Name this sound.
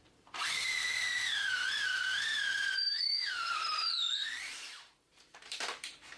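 cordless drill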